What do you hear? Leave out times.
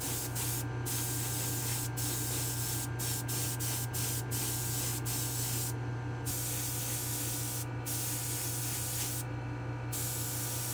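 Airbrush spraying candy orange paint.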